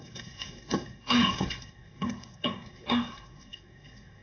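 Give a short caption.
Wooden spoon stirring thick risotto in the stainless-steel inner pot of an electric pressure cooker, creaming in butter and parmesan, with irregular knocks and scrapes of the spoon against the pot, some ringing briefly.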